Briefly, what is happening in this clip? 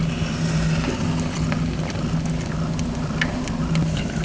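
Scottish Fold mother cat purring, a steady low hum that swells and dips with each breath, with scattered light clicks.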